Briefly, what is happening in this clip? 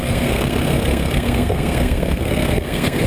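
Racing go-kart engine running hard, heard from the kart itself, its note rising and falling a little with the throttle through the corners, under a heavy rumble of wind on the microphone.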